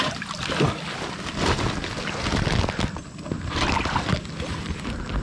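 Rustling and brushing of tall grass and a yellow plastic sheet rubbing against the microphone as someone walks through the grass, with irregular scuffs and knocks of handling.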